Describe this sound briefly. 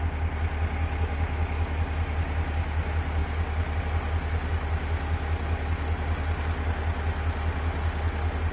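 GM SD40-2W diesel-electric locomotive's 16-cylinder EMD 645 two-stroke diesel idling, a steady low throb that pulses at an even, rapid rate.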